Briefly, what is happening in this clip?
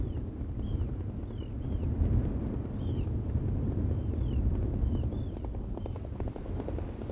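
Steady low rumble of wind and surf on a beach, with short high bird calls.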